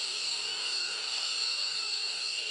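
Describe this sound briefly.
F-15DJ Eagle fighters' twin Pratt & Whitney F100 turbofans idling as the jets taxi: a steady high-pitched whine.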